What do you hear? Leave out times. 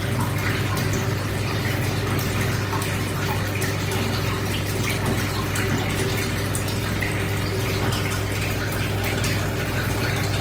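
Aquarium filter running: a steady low hum with water trickling and dripping into the tank.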